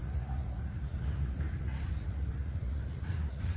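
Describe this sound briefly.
Outdoor rural ambience: a steady high-pitched insect drone.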